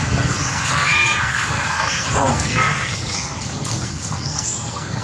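Birds chirping: short, high rising chirps about once a second over a steady outdoor background, with one lower call about two seconds in.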